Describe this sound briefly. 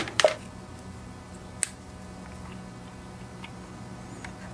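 Sharp clicks and snaps of pliers and cutters working on rubber fuel line: about six separate ones.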